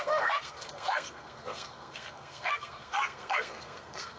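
A dog giving a series of short, sharp yipping barks, about seven of them in quick clusters with gaps between.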